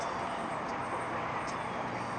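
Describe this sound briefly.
Steady background hiss, fairly loud.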